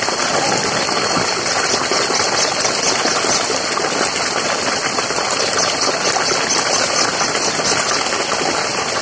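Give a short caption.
Steady outdoor forest ambience: a continuous high-pitched, rapidly pulsing buzz over a soft rushing hiss, with a few faint ticks.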